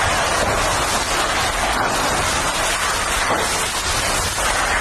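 Hurricane wind and driving rain: a loud, steady rushing noise, with low wind rumble on the microphone.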